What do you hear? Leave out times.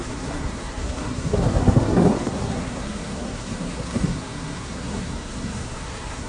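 City street ambience in a heavy snowstorm.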